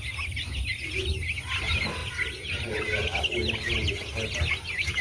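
A flock of young chicks cheeping, with many short, high chirps overlapping in a continuous chorus.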